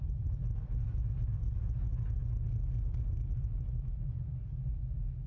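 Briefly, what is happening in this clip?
Steady low rumble and faint hum inside a ropeway gondola cabin running along its cable.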